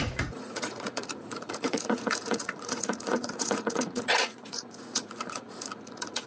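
Irregular small clicks and taps of plastic and metal as a power cord's strain relief and wires are worked into the electrical opening of a garbage disposal's metal housing, with one sharper knock about four and a half seconds in.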